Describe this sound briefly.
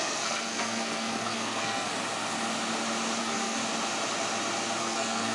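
R160 subway train pulling out of an underground station and accelerating away, with a steady loud running noise.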